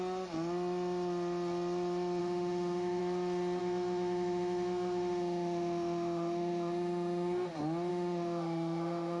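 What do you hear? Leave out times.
Stihl two-stroke chainsaw running near full throttle as it cuts through a large wooden slab, with brief dips in engine pitch as the chain bites.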